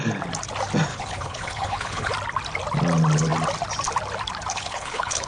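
Water trickling, with small clicks and rattles of wet gravel and stones in a wire sieve being picked through.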